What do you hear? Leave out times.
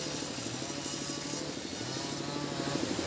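Band saw cutting through a mahogany log, giving a continuous rasping cut over a machine hum that shifts up and down in pitch.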